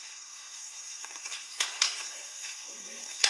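Insects buzzing in a steady, high, even tone throughout. Three sharp clicks come in the second half, the last and loudest just before the end, and a brief low voice sounds shortly before it.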